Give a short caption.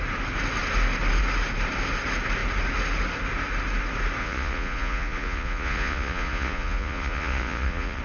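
Wind rushing over a helmet-mounted camera on a moving motorcycle, with engine and road rumble underneath.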